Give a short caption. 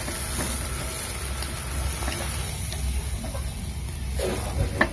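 Chicken pieces sizzling and smoking on a charcoal grill, with marinade dripping onto the coals and the odd click of metal tongs on the wire rack, over a steady low rumble.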